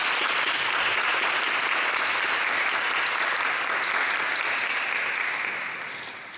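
Audience applauding, a steady spell of clapping that dies away near the end.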